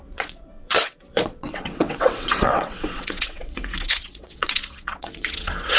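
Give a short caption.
Close-miked eating of spicy marinated raw crab (yangnyeom gejang): sharp crunches and clicks of shell being bitten and pulled apart, with sticky squelching.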